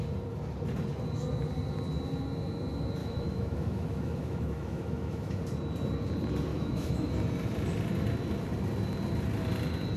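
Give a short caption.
Interior of a BKM 43300D trolleybus under way: the electric traction drive whines steadily over the rumble of the tyres and road.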